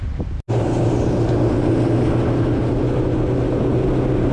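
Outboard motor of a small center-console skiff running steadily under way, a constant hum mixed with wind and rushing water. It cuts in abruptly about half a second in.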